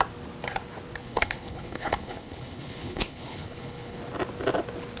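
Scattered light clicks and taps of hands and a screwdriver working the plastic dashboard trim and its retaining clip on a Can-Am Spyder RT, as the piece is pushed free.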